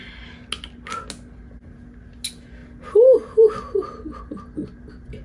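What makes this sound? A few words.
spray bottle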